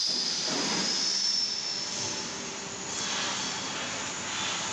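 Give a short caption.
Factory machinery running loud and steady.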